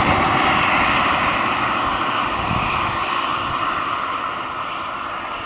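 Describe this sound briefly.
DB class 628 diesel multiple unit passing.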